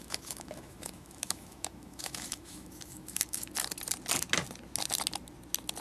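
Small clear plastic bag crinkling in the fingers, snipped with scissors and pulled open; the crackling comes thicker and louder in the second half.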